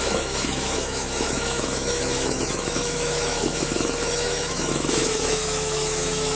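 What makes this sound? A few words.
mixer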